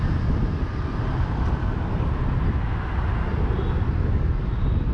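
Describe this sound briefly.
Steady road noise from a car driving in city traffic: a low rumble of tyres and engine.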